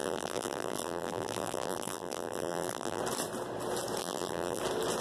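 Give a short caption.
Plastic mailer bag crinkling as it is pulled and worked at to get the glued seal open.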